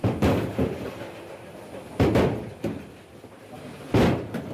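A series of heavy thumps, one about every two seconds, each followed by a lighter knock.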